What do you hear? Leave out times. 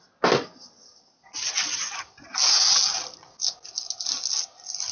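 Sealed baseball card packs being handled and squared into stacks.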